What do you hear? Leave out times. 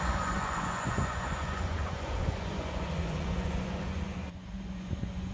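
A passing train rumbling away into the distance.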